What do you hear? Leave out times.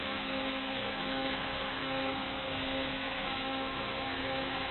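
Steady static hiss with a faint, even hum of a few steady tones.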